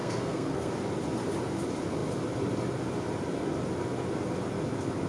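Steady roar of a restaurant wok station: the gas wok burner and the extractor hood running flat out. A few faint clinks of the ladle against the carbon-steel wok.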